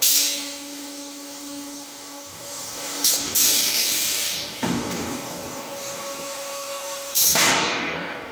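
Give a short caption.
Automatic silage bagging machine working through a packing cycle.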